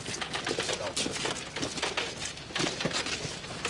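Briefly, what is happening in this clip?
Footsteps of several people walking on cobblestones, a dense run of irregular clicks and scuffs.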